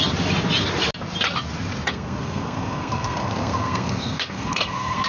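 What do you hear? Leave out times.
Prawn fried rice sizzling in a hot iron wok while a metal ladle stirs and scrapes it, with sharp clanks of the ladle striking the wok now and then.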